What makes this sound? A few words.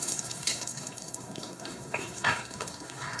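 frying oil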